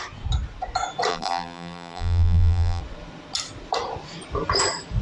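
The stainless steel bowl and flat beater of a KitchenAid stand mixer clinking and knocking as they are handled and fitted, with a series of separate sharp clinks and a dull thump a little after two seconds in.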